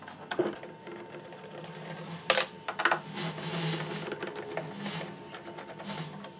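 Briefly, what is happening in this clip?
Irregular metal clicks, knocks and clanks from hand tools and sheet-metal parts as an old rusty refrigerator is taken apart.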